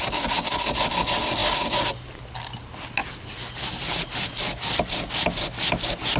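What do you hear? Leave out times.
Steel wire brush scrubbing rust off the steel frame of an antique revolver in quick back-and-forth strokes, loosening rust that rust remover has softened.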